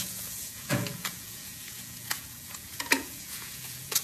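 Black plastic shipping bag being cut with scissors and pulled open by hand: several sharp snips and clicks, the loudest about a second in, with crinkling plastic, over a faint steady low hum.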